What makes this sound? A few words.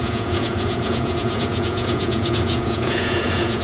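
scouring pad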